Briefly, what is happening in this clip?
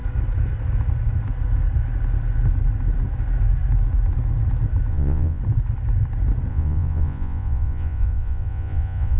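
Vintage open trials car driving over a rough dirt track: a steady low rumble of engine and wind buffeting on the microphone, with a thin steady whine above it.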